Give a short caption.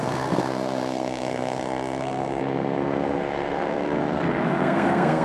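150 cc racing kart engines running hard as several karts race past, their pitch rising and falling over and over as they rev up on the straights and ease off into the corners.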